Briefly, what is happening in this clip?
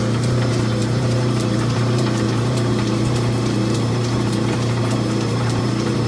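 Steady low electrical hum, with light irregular ticks throughout.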